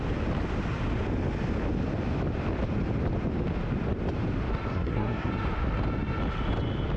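Steady rumble of a vehicle on the move, with wind buffeting the microphone. A faint high tone sits over it for about two seconds past the middle.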